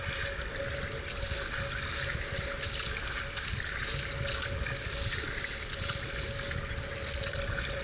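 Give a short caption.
Fast river water rushing and splashing around a kayak being paddled, with low wind rumble on the microphone and a faint steady hum throughout.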